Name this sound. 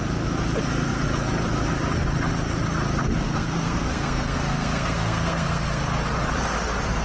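miniature train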